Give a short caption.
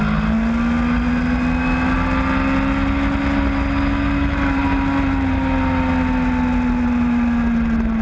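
Motorcycle engine heard from on board at track speed with wind noise.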